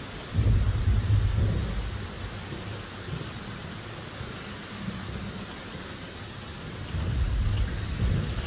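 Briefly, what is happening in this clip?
Heavy steady rain with thunder rumbling.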